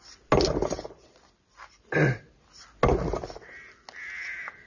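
Sledgehammer striking rocks to break them up: two sharp blows about two and a half seconds apart, each trailing off briefly.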